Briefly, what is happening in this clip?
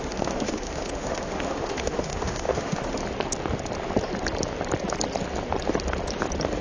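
Slime being squeezed and kneaded by hand: a continuous stream of small wet crackles and pops.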